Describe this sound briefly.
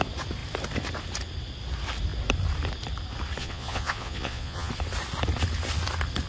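Footsteps on a gravelly dirt path: irregular soft crunches and small clicks over a low rumble.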